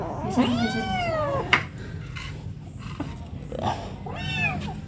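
A kitten meows twice: a long meow that rises and falls in pitch near the start, and a shorter one near the end. A single sharp knock sounds just after the first meow.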